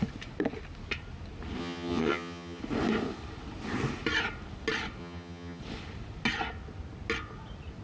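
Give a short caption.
Cooking utensil knocking and scraping in a pot: a string of irregular sharp clinks with a few short scraping rubs, the last few knocks leaving a faint ring.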